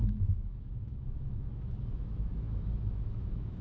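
Opel Insignia driving slowly on a slushy, salted road, heard from inside the cabin: a steady low rumble of engine and tyres.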